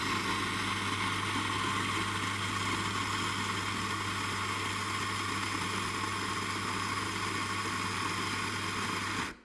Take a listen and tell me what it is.
Sound effects > Objects / House appliances
Coffee Grinder Machine Italian Eureka
The sound of my amazing Eureka coffee grinder machine
beans, coffee, espresso, grinder, grinding